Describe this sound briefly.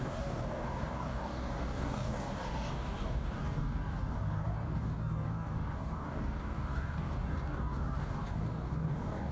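Steady engine and road noise heard from inside a vehicle's cabin as it rolls slowly in stop-and-go highway traffic.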